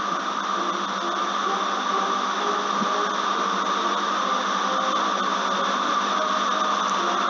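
Steady background hiss with a faint hum underneath, unchanging throughout, with no distinct events.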